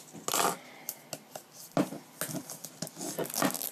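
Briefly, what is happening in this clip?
Thin plastic wrapping being slit with a key and torn off a Blu-ray steelbook case: irregular rips and crinkles with a few sharp clicks.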